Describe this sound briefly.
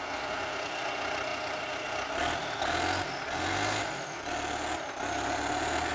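Ford 6610 tractor's four-cylinder diesel engine running under load as it pulls a disc plough through wet mud, its note rising and falling.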